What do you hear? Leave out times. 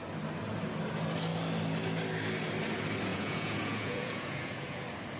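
A motor vehicle passing along the street.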